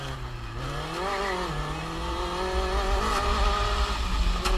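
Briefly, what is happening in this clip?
Formula Student race car's engine heard from onboard, running hard around a circuit. The revs rise and fall again and again, with several sharp drops.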